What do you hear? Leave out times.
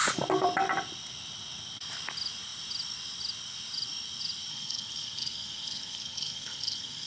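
Compressed air hissing steadily.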